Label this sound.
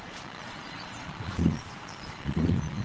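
wind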